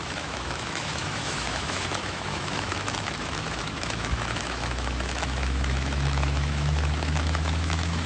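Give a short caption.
Steady rain falling on pavement: an even hiss scattered with the ticks of single drops.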